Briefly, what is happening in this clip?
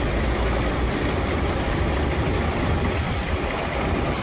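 Vehicle engines idling with a steady low hum while a Toyota Land Cruiser is driven off a car-transporter trailer down its metal loading ramps.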